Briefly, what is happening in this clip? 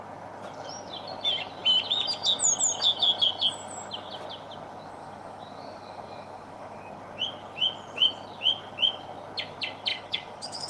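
Thrush singing: bursts of clear, high phrases, several built of quick runs of repeated notes.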